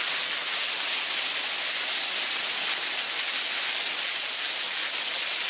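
Heavy rain pouring down, a loud, steady, even hiss of downpour on ground and paving.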